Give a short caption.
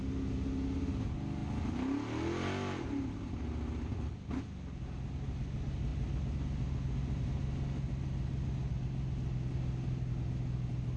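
Drag race car's engine, heard from inside the cockpit, revving up and down several times, with long stretches held at steady revs. This is the launch on which the two-step launch limiter failed.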